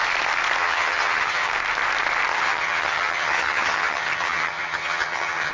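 Audience applauding: a dense, steady clapping that falls away at the very end.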